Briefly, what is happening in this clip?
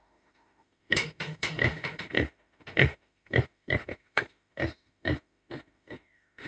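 Piglet grunting.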